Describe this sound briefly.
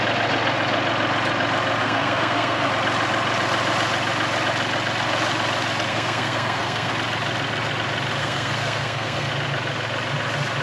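Compact tractor's engine running steadily at a low, even speed as it drives along with a loaded front-loader bucket and tips it to spread wood chips.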